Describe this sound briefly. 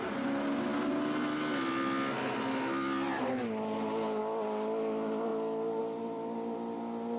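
Racing car engines at full throttle, accelerating hard out of a hairpin and up the hill.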